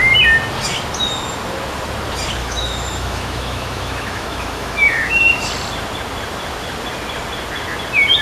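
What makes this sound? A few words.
wood thrush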